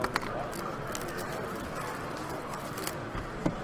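Crinkling and crackling of plastic shrink-wrap being torn off a sealed trading-card box, in irregular sharp snaps over a background of crowd chatter.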